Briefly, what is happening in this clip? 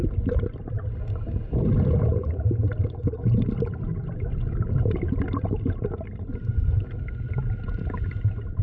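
Water sloshing and gurgling over a muffled low rumble, with three short hissing bursts.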